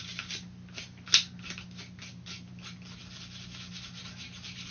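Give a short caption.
Gun-cleaning brush scrubbing the solvent-sprayed metal parts inside a semi-automatic pistol's frame to loosen gunpowder residue.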